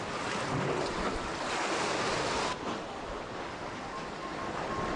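Sea waves washing in and out among concrete tetrapods, with a louder hissing rush of water about two seconds in that cuts off suddenly about a second later.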